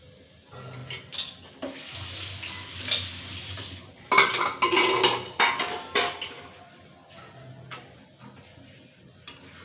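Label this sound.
simmering dal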